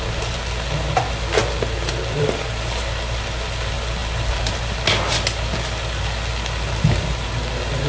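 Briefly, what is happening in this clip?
Okra and masala frying in an aluminium pot on a gas burner: a steady low sizzle and hum, broken by a few sharp clicks.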